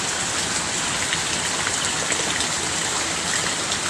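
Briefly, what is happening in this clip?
Steady rain falling, an even hiss scattered with many small drop ticks.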